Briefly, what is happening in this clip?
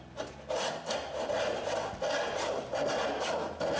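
Hand saw cutting through a carved walnut leg in steady back-and-forth strokes, sawing off one of the carved toes.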